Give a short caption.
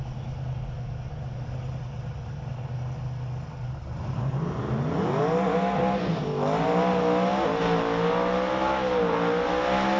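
Twin-turbo 454-cubic-inch V8 of a Holden Monaro drag car: idling.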